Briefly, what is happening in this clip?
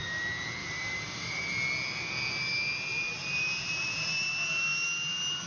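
Bell UH-1 Huey's Lycoming T53 turboshaft engine spooling up during start: a high turbine whine climbing smoothly and steadily in pitch and growing louder, over a low rumble, as the main rotor begins to turn.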